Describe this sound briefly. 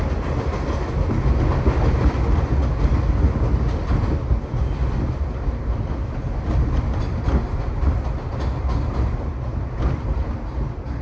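NYC Subway 3 train, R62 cars, running on elevated track, heard from inside the car: a steady low rumble with continuous clickety-clack of the wheels over rail joints.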